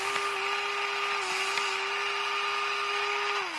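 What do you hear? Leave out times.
Radio-controlled Huina toy excavator's electric motors whining as the boom, arm and bucket work.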